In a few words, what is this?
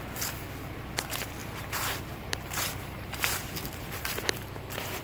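footsteps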